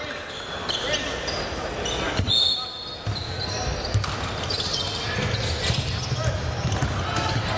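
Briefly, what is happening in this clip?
Live basketball play in a large hall: the ball bouncing on the hardwood floor, and players and spectators calling out.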